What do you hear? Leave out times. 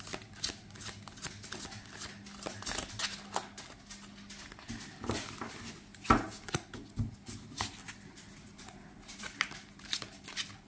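A deck of thin oracle cards being shuffled by hand: many quick, irregular clicks and slides of card on card, with a few louder snaps.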